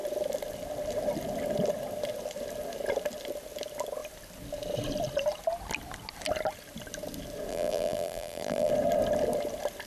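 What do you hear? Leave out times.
Muffled underwater water noise picked up by a camera in its waterproof housing.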